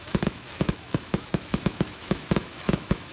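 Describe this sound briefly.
Fireworks display going off.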